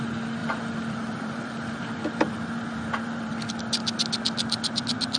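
Steady hiss of a camp-stove burner under a cast iron skillet of coconut-milk sauce simmering, with a few scattered clicks. About three and a half seconds in, a rapid run of about a dozen clicks, about seven a second, from a salt grinder being twisted over the pan.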